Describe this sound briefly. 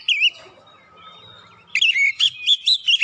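Oriental magpie-robin (kacer) singing.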